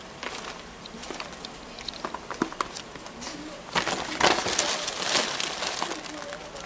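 Plastic rustling and crinkling as a cat shifts about on a plastic sheet, with scattered light taps. The rustle is loudest from about four to six seconds in.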